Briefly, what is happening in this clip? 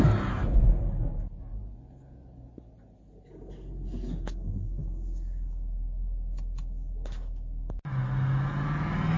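2019 Camaro SS's 6.2-litre V8, heard from inside the cabin, revved against the line lock.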